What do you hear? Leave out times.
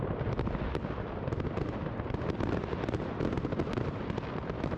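Fireworks going off without pause: countless bangs and crackles overlap so densely that they never fall silent, at a steady loudness throughout.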